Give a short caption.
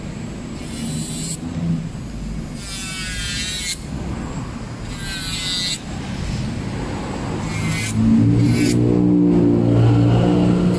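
Electric nail drill whirring as its sanding bit grinds down acrylic nails for removal.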